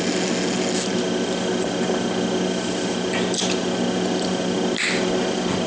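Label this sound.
clicks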